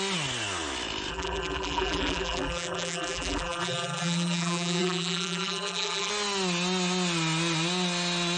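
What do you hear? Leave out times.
Stihl MS261C two-stroke chainsaw cutting black locust logs into firewood rounds. The engine holds steady at high revs through each cut. It drops to idle and revs back up between cuts.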